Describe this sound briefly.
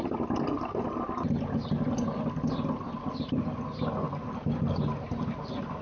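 Rhubarb-and-honey mead must being poured from a steel bowl through a steel funnel into a glass demijohn.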